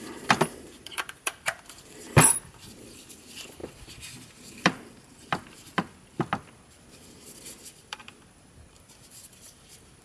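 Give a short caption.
Handling noise from a small plastic Bluetooth speaker, a JBL GO 2, being picked up and turned over and a charging cable being fitted to it: scattered clicks and knocks.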